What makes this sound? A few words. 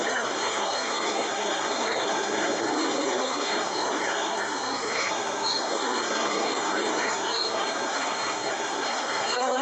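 insect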